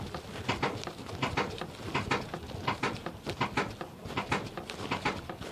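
Repeated sharp clunks and knocks, about three a second, from the rear suspension of a 2002 GMC Envoy as its body is rocked: the sign of a broken rear stabilizer (sway bar) link on the driver's side.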